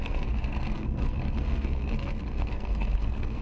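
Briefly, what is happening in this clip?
Steady road noise inside a car driving through heavy rain: tyres on the wet road and rain on the car.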